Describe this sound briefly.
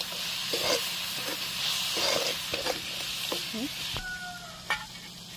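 Snail meat frying in oil in an aluminium karahi over a wood fire.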